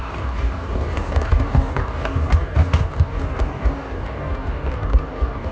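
A 7mm-scale model train, an air-smoothed steam locomotive hauling coaches, running past on the track with a low rumble and irregular clicking of wheels on rail, loudest from about one and a half to three seconds in as it passes closest.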